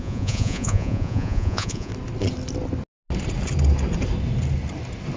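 Rumble and rattling of a ride in an open-sided passenger cart, with scattered clicks and light metallic jangling. The sound cuts out for a moment a little past halfway, then the same ride noise resumes.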